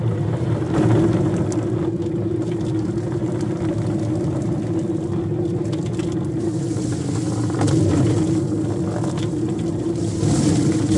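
A steady, unbroken mechanical drone with a constant low hum, like a motor or engine running.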